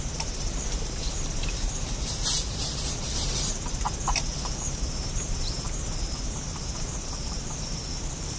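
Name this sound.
insects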